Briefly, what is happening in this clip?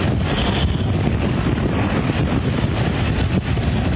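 Category 4 hurricane wind gusting around 110 mph, blasting across the microphone as a loud, steady, dense rumble.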